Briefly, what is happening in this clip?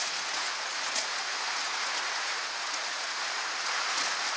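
Steady hiss of wind and tyre noise from a bicycle riding along a paved path, with scattered sharp clicks and rattles as it rolls over bumps.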